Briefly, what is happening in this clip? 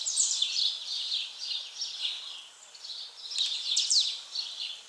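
Many small birds chirping and twittering steadily and faintly.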